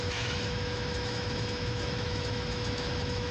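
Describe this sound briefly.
Steady machine hum with a constant whine, broken by scattered sharp knocks and clicks.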